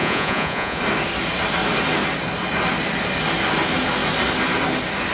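Steady rushing noise of a glassworker's bench torch flame as glass rods are heated and worked in it.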